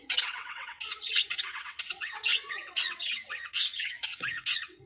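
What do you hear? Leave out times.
Budgerigar chattering.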